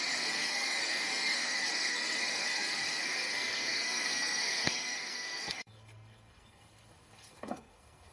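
Angle grinder with a wire wheel running at speed, a steady whine with the scratch of the wire wheel brushing paint off a small steel part to bare metal for bluing. A sharp tick about four and a half seconds in, then the sound cuts off suddenly about five and a half seconds in, leaving only a brief rustle near the end.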